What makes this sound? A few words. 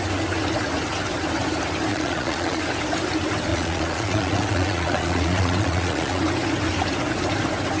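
flowing water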